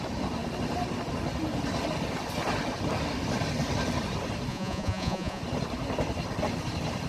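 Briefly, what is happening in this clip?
12605 Pallavan Express running along the track: steady noise of the train's wheels on the rails and its coaches on the move.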